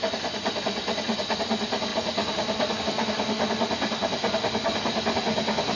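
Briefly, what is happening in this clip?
Narrow-gauge steam locomotive approaching with its train.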